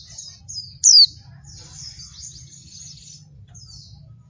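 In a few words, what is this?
white-eye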